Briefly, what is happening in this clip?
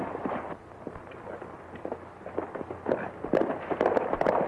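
Horses galloping.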